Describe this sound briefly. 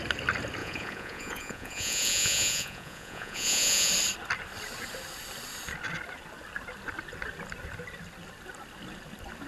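Scuba regulator breathing heard underwater.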